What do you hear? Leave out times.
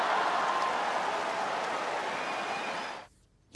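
Tennis on a hard court: the crowd cheering and applauding in three loud spells, each cut off suddenly. Between them, in the quieter stretches, tennis balls are struck by racquets and bounced on the court.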